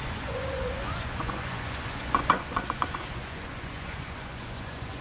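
Kittens licking and eating tuna off a white plate, with a quick run of light clinks against the plate about halfway through, over a low steady outdoor rumble.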